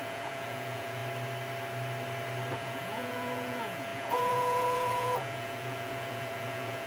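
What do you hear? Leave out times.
3D printer stepper motors whining through an auto bed-leveling routine.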